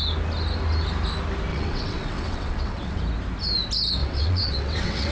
Adderley Terrace, Ravensbourne, Dunedin
Bellbirds at 22